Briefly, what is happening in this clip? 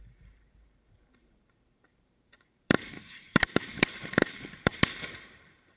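Fireworks packed into a teddy bear going off on the ground.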